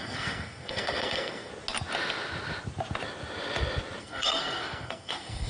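Hand wrench clicking and scraping on the connecting-rod bolt as the new piston is fastened to the crank of a Porter-Cable single-stage air compressor: a few sharp metal clicks with soft scraping between them.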